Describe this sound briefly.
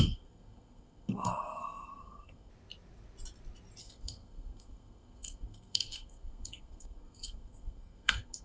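Irregular small clicks and taps of hands and a precision screwdriver working on an opened iPhone 11.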